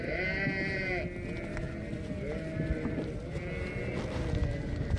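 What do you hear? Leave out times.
A flock of sheep bleating, many calls overlapping.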